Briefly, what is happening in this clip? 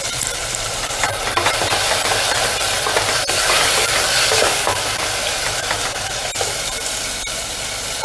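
Onion and tomato masala sizzling in hot oil in an aluminium pressure-cooker pan while a wooden spatula stirs it, with now and then a short scrape of the spatula against the pan.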